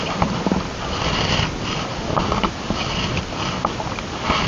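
Paddle strokes: faint swishing of the blade through the water, with two short sharp knocks about a second and a half apart.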